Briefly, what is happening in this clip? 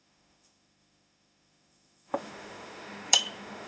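Metal utensils clinking and scraping on metal plates and a tray, in many short separate clicks, as food is served and cut with a knife.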